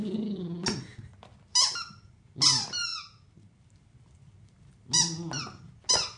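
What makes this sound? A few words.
squeaky toy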